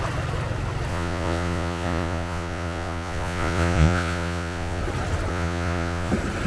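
Small waves lapping on a rocky shoreline with wind buffeting the microphone, and a single thump about four seconds in.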